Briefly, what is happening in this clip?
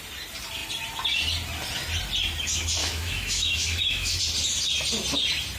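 Birds chirping in quick, repeated short high calls throughout.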